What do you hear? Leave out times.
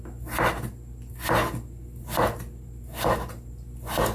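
A broad-bladed kitchen knife chopping peeled potato into small cubes on a wooden cutting board.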